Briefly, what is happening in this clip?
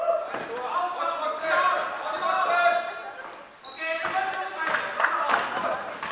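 Basketball bouncing on a sports-hall floor with sharp, repeated knocks, mixed with short high shoe squeaks.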